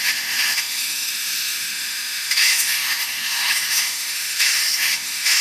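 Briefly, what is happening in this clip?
Small USB-rechargeable three-speed rotary tool running with a 1.2 mm drill bit used as a milling cutter, grinding through a plastic model part.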